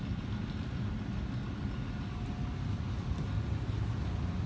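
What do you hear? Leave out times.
Steady low rumble inside a TTC T1 subway car, with a faint steady hum over it.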